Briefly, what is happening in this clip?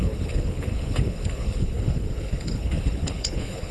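Wind buffeting the microphone aboard a sailboat, a steady rumbling gust noise.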